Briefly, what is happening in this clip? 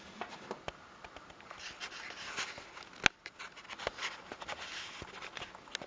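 Handling noises: irregular scraping, rustling and clicking.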